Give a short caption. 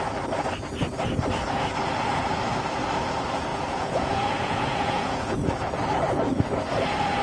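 Handheld gas blowtorch burning with a steady hiss, its flame played into the cardboard fuel of a bee smoker to light it. The smoker's bellows are puffed a few times at the same time.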